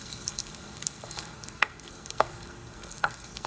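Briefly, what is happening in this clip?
Sliced onions sizzling in hot oil in a nonstick pan, with a steady hiss.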